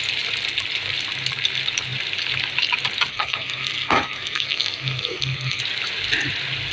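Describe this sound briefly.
Yeast-dough doughnuts frying in a pan of hot oil.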